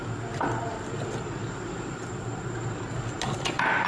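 A metal spoon clinking against a glass measuring jug: one light tap about half a second in, then a quick cluster of clinks near the end, the loudest of them about four seconds in.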